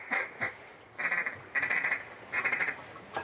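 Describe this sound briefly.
A series of loud, nasal duck quacks.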